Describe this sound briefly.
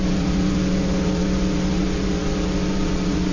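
Steady electrical mains hum on the audio track, a low buzz made of a few fixed tones.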